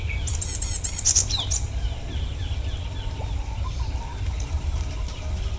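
Small bird giving a rapid, very high chattering trill for about a second, with fainter bird calls around it, over a steady low rumble.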